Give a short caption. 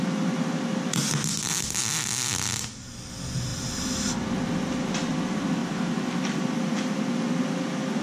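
MIG welder making three short welds on a steel bar held in a vise.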